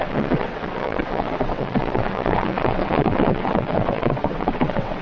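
Horses galloping past on a dirt street, a dense continuous clatter of hooves.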